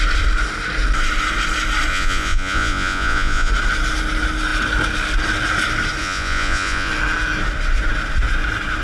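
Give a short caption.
Workboat's engine running under way.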